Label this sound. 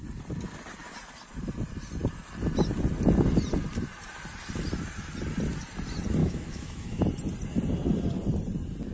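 RC crawler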